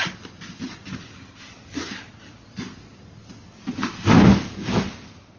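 Cloth and bedding rustling, with soft thumps of someone moving about by a bed. The loudest comes about four and a half seconds in, as dark fabric sweeps across the duvet, and a smaller one follows a moment later. A short falling tone sounds at the very start.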